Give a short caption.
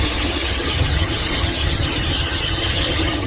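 Carpet extraction wand working an area rug.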